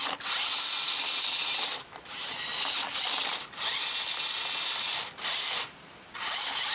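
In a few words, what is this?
toy motor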